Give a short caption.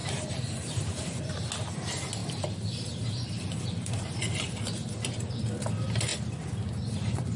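Cloth being handled and fastened over a jar rim with a rubber band.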